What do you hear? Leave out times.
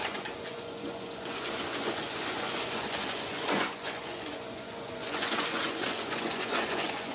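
Upright vacuum cleaner running over a rug thick with grit and debris, with dense crunching and rattling as the debris is sucked up and clatters through the machine over a steady motor whine.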